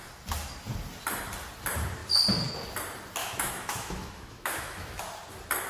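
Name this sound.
table tennis ball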